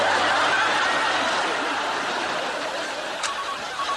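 Studio audience laughing, loudest right after an explosion and fading away over about four seconds.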